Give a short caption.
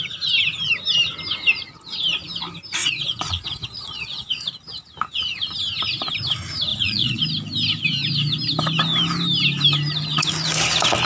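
Goslings a little over six weeks old peeping in quick, high, falling chirps, one after another almost without pause, while their bills click at dry feed in a plastic basin.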